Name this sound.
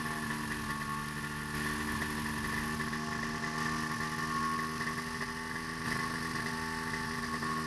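aircraft engine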